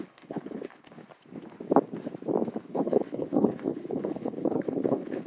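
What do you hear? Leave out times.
A person's footsteps walking on a paved asphalt trail, coming in uneven, irregular bursts of noise with a few sharper clicks.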